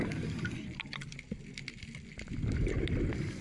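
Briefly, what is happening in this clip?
Scuba regulator breathing underwater.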